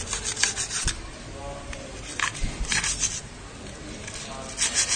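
Brush bristles scrubbing carbon deposits off a TV motherboard around its AV input jacks: a few scattered strokes, then a fast, even run of strokes near the end.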